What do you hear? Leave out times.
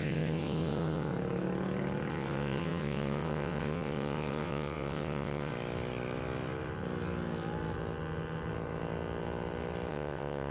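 Mini bike engine running hard through a drag-strip pass.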